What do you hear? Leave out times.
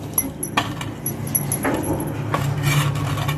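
Hands rubbing and shifting salted, turmeric-coated bitter gourds around in a stainless steel plate, with a few light clicks of the gourds against the metal, over a low steady hum.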